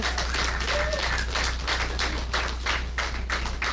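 Congregation applauding: many people clapping in a dense, steady patter.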